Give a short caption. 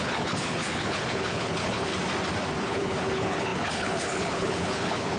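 Hot steel rolling mill running: a loud, continuous clatter of red-hot bar passing through the roll stands.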